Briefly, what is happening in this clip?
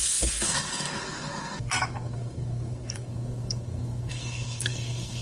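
Espresso machine steam wand hissing as it froths milk in a stainless steel pitcher.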